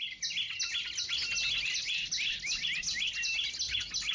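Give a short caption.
Bird-lure recording of small songbirds: many rapid, high chirps and trills crowding over one another without pause.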